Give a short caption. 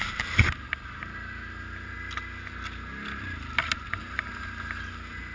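An ATV's engine running steadily as it rides a snowy trail.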